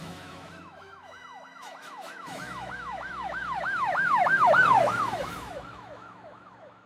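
Emergency-vehicle siren in a fast yelp, about three rise-and-fall cycles a second. It grows louder to a peak about four and a half seconds in, then fades away as it passes.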